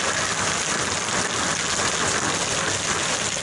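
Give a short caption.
Heavy rain falling steadily on a wet paved street and its puddles, an even hiss of rain.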